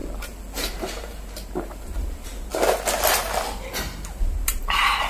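A person drinking from a plastic cup: soft gulps and swallows, then breathy exhales and lip smacks after the cup is lowered.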